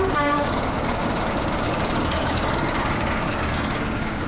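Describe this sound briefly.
BR Class 45 'Peak' diesel locomotive No. 45108 running under power as it approaches, its Sulzer twin-bank twelve-cylinder engine growing steadily louder.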